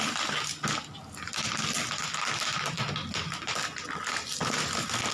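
White plastic courier mailer bags crinkling and rustling as hands lift, slide and smooth them flat, in an irregular string of crackles.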